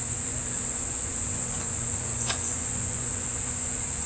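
Steady high-pitched drone of a chorus of insects, with a low hum beneath it. A single short click sounds about two and a half seconds in as the telescope's eyepiece fitting is handled.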